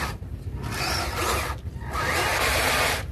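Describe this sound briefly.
Kyosho Blizzard radio-controlled snowcat driving in stop-start bursts, its electric motor and gearbox whining and its tracks grinding over wet pavement and slush, with brief pauses between throttle bursts.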